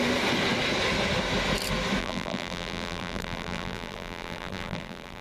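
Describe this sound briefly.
Class 321 electric multiple unit pulling away and accelerating past.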